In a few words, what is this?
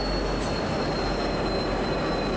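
diesel locomotive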